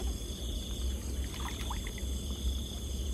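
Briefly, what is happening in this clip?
Crickets trilling steadily at night, with footsteps and rustling through tall grass and a few sharp clicks from handling.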